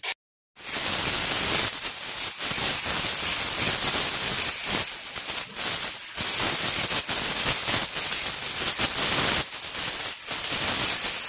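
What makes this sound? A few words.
hiss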